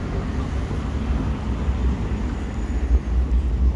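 Street traffic: a low, steady rumble of passing vehicles, growing a little louder near the end.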